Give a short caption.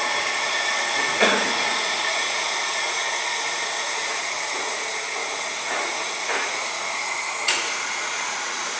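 Water running from a wall tap into a ceramic trough sink, with hands rinsing under the stream.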